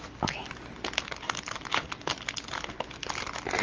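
Paper craft tags and plastic packaging crinkling and rustling as they are handled, a faint, irregular string of crackles.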